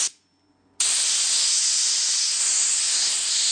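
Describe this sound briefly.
Handheld sandblasting gun blasting abrasive at a small rusty vise part: a steady hiss of compressed air and grit.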